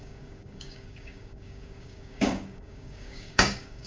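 An egg being cracked against the rim of a stainless steel pot: two sharp knocks about a second apart, the second near the end.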